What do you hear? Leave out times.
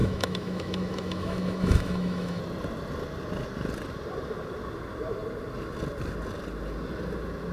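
Scattered sharp taps and knocks, about a dozen, as great tits land, hop and peck at a perch on the window glass.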